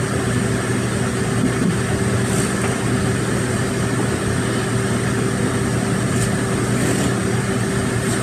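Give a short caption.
Steady room hum from a running appliance or fan, with a constant low drone, a faint high whine and a few soft ticks.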